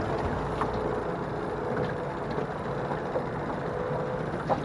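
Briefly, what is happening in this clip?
Choppy water slapping and lapping against an aluminium jon boat's hull as it rocks in the waves, with several sharp knocks.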